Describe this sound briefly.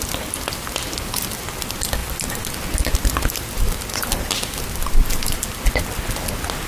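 Campfire crackling: irregular sharp pops and snaps of burning wood over a low hiss, with a few low swells in between.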